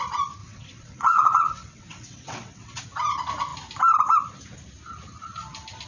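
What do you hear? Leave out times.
Zebra dove (perkutut) cooing.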